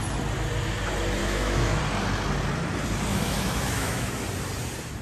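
Road traffic passing close by: a steady rush of tyre and engine noise with a low rumble that fades near the end.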